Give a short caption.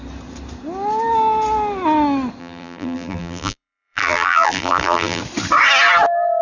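Two cats in a standoff, growling and yowling in long rising-and-falling caterwauls.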